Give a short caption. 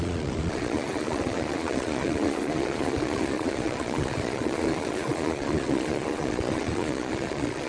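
Fast-flowing creek rushing over rocks in rapids.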